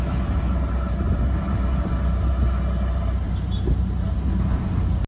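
Auto-rickshaw (three-wheeler) engine running under way, a steady low rumble heard from inside the small open cabin along with road noise. It cuts off suddenly near the end.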